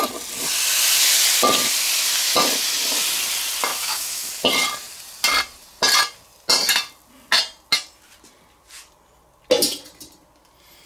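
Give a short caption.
Zucchini sizzling in a hot wok as a metal spatula stirs it.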